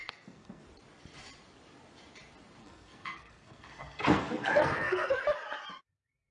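A few light knocks, then a sudden loud clatter about four seconds in, as of things knocked over on a table. A loud pitched cry rising and falling for about a second and a half follows at once, and the sound cuts off abruptly.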